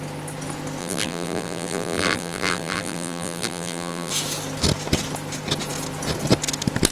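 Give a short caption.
Small aquarium filter running with a steady low hum and light water trickling.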